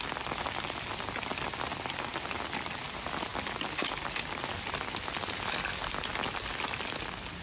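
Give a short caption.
Steady rain falling.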